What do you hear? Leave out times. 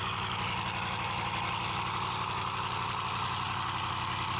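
Bugatti Veyron's W16 engine idling steadily just after starting.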